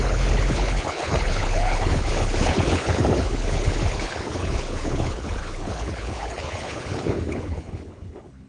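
Small waves washing over a rocky shallow shore, with wind buffeting the microphone and splashing as someone wades through ankle-deep water. The sound fades out near the end.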